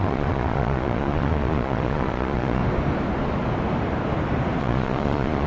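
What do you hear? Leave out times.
Jet aircraft engines making a steady rumble.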